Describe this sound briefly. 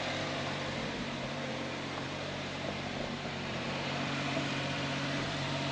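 Suzuki Kei's 660 cc three-cylinder engine running steadily in gear, with the car on a lift and its front hubs spinning freely; a steady hum of engine and driveline. No knocking is heard at the left front: the clunk is on the right side.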